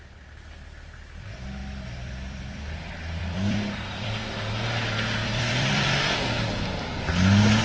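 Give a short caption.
A 4x4's engine with its differential locked takes a run-up at a slippery climb.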